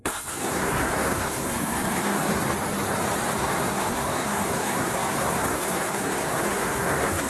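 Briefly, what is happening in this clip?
Small electric pressure washer running, its motor and pump humming steadily under the hiss of the high-pressure water jet hitting wet pavement.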